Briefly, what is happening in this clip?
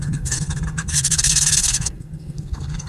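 Felt tip of a dual-tip marker rubbing and scratching across paper in repeated colouring strokes: bursts of soft, scratchy hiss with brief pauses between them.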